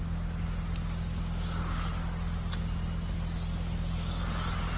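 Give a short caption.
Radio-controlled race cars lapping a track.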